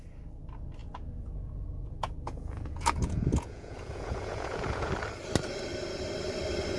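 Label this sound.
blower fan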